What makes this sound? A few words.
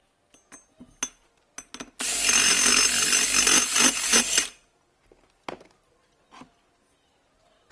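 valve seat grinder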